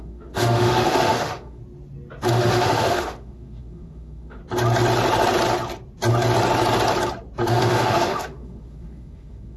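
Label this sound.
sewing machine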